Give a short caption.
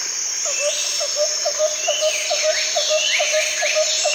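Several birds calling together.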